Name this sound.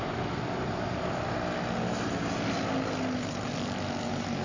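race car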